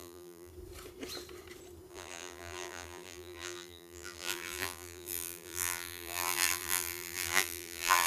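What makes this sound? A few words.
handling noise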